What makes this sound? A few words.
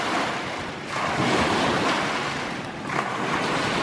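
lake waves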